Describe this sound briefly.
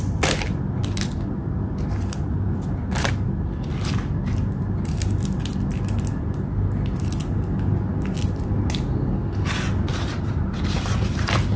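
Cellophane and plastic packaging on stationery packs crinkling and rustling as they are handled, in irregular bursts.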